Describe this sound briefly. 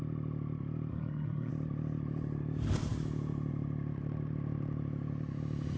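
2015 Triumph Street Triple 675 Rx's inline three-cylinder engine, fitted with an SC-Project Conic exhaust, idling steadily at a standstill.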